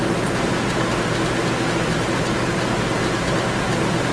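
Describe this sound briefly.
Steady hum and rush of a shop exhaust fan running over a coal forge fire.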